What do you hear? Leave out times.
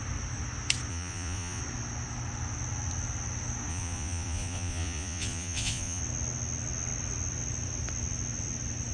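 Crickets trilling steadily in a high pitch.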